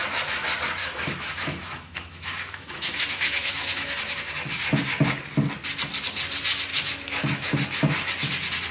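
Sandpaper rubbed by hand over old varnished wood in fast back-and-forth strokes, scuffing the crackly varnish to prepare the surface for paint. The strokes let up briefly about two seconds in.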